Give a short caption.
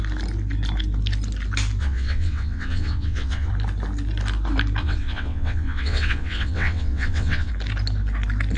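Shih Tzu eating dry kibble: a steady run of irregular crisp crunches and chewing as the pieces are bitten.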